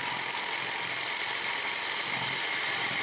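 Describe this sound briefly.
Jigsaw running steadily while its reciprocating hacksaw blade cuts through a thin-walled rectangular steel tube, with the overlong, untrimmed blade rattling as it vibrates.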